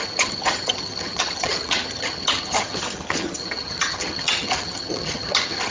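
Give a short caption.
Close-up chewing of pork and rice eaten by hand: wet mouth clicks, smacks and crackles at an irregular pace. A thin, steady high-pitched whine runs underneath, dropping out briefly and returning several times.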